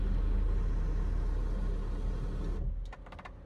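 Submarine's motor running with a steady low rumble as it turns, cutting out about two and a half seconds in, followed by a few sharp clicks.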